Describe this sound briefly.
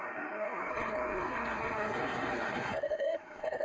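Radio receiver hiss.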